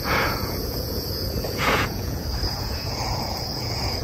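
Insects trilling in one steady high note, with two faint, brief soft sounds about a third of a second and two seconds in.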